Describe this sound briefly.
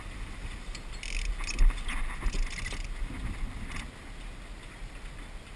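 Water sloshing and rushing along the hull of a Walker Bay 10 sailing dinghy under way, with a little wind on the microphone.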